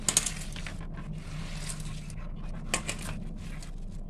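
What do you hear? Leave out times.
A hand mixing grated bottle gourd, besan and spices in a steel plate: irregular scraping and squishing strokes against the metal, with a few sharp clinks of glass bangles on the wrist.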